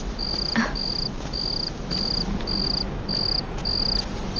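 Cricket chirping faintly, a short high chirp repeated evenly just under twice a second.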